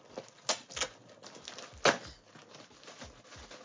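Cardboard box and plastic-wrapped mini basketball hoop parts being handled and pulled out: rustling with a rapid run of small clicks and knocks, two louder knocks near the start and about two seconds in.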